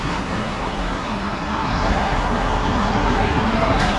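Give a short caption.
Steady city street traffic noise: motor vehicles running and passing on the road.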